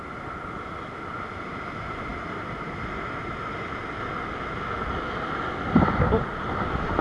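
Surf washing over rocks below and wind on the microphone, a steady rushing that slowly grows louder, with a sudden louder low rush about six seconds in.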